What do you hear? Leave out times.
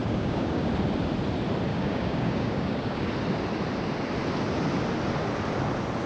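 Ocean surf breaking and foaming in close around a wading person: a loud, continuous rushing wash that swells and eases with each set of waves, about three swells over the half-minute.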